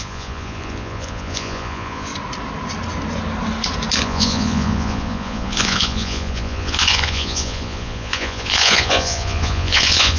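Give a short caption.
Stripped copper wire and its plastic insulation being handled.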